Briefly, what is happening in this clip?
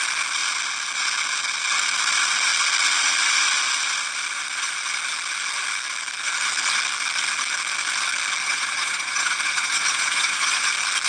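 RS-25 rocket engine firing in a hot-fire test: a steady, dense rushing noise that holds level.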